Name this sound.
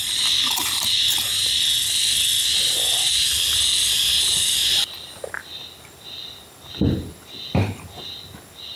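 insects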